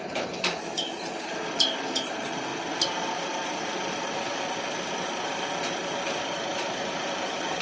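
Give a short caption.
Hydraulic borewell pipe-lifting rig running steadily, its engine and hydraulics making an even mechanical drone.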